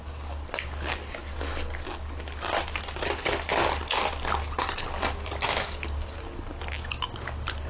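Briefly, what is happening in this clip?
Close-miked chewing with frequent crisp crunches: a person eating raw shrimp salad with fresh crunchy vegetables and cabbage.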